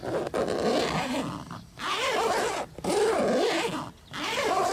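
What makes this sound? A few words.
zipper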